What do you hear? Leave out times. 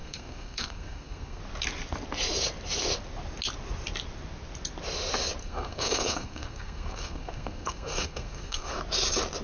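A person eating noodles: chewing and slurping, with irregular short wet smacks and clicks.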